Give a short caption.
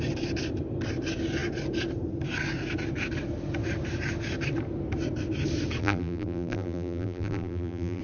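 Marker nib rubbing and scratching across a sign in many quick short strokes as a graffiti tag is written, over a steady low hum.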